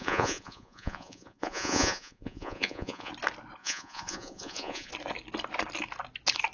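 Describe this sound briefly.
Close-miked mukbang eating sounds of spicy noodles, fish cake and fried food: wet chewing, slurps and crunchy bites, coming irregularly with short pauses.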